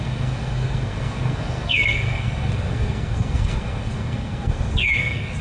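A bird calls twice, about three seconds apart. Each call is a sharp note that falls in pitch and then holds briefly, over a steady low background rumble.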